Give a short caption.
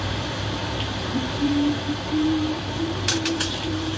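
A cooking utensil knocking and scraping against a stainless steel wok while stirring simmering chicken wings and potatoes, in scattered clinks over a steady low hum.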